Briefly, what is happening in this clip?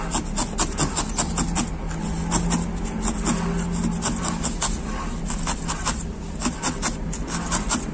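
A felting needle being jabbed over and over into wool, felting a small white wool eye onto a ladybird toy.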